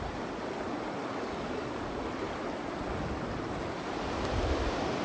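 Fast-flowing mountain river rushing over riffles, a steady even rush that grows a little louder about four seconds in, with wind buffeting the microphone.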